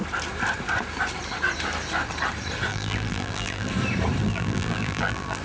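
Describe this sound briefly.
Several farm dogs clamouring to be fed, jumping up and whining and yelping excitedly, with scuffling paws.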